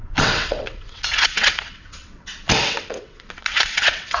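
Silver toy pistol being worked by hand: a string of sharp plastic-and-metal snaps and clicks as its slide is racked and its mechanism cycles. The loudest snaps come about half a second in and near the middle, with a quick cluster of clicks toward the end.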